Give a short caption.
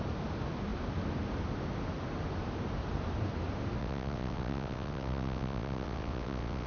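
Steady rush of a forest stream cascading over rocks, an even, unbroken water noise with a deep rumble underneath.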